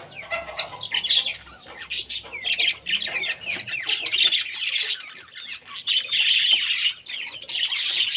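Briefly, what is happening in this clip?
A cage of budgerigars chattering and chirping together: a dense, high, warbling twitter that runs on with only brief lulls.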